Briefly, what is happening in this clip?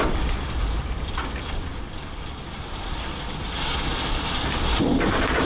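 Rain falling and dripping off a roof edge.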